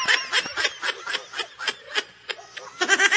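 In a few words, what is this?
laughter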